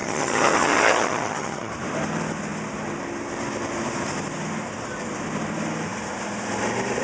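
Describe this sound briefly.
Dodge pickup's engine revving hard as the truck churns through a mud pit.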